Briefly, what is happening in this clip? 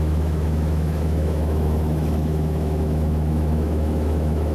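Cessna 172's piston engine and propeller running steadily at climb power, a loud, even drone heard from inside the cabin as the plane climbs out after takeoff.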